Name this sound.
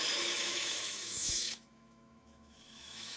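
wood lathe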